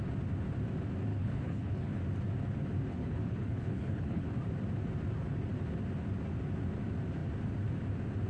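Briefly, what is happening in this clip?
Cabin noise of a Boeing 787 Dreamliner in flight after takeoff: the jet engines and rushing air heard from inside the cabin as a loud, steady, deep rush, with a few faint steady hums above it.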